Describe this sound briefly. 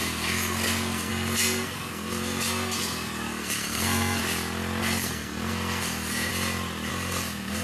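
Backpack brush cutter's engine running steadily at working speed as it cuts undergrowth, with a few sharp cracks now and then.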